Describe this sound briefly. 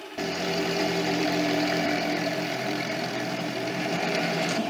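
Mini lathe running with a steady motor and gear whine.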